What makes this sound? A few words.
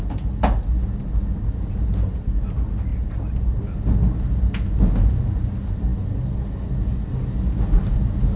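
tram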